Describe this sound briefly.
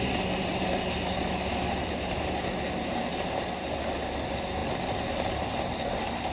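Steady rushing, scraping hiss of skis sliding over groomed snow while being towed uphill by a T-bar lift.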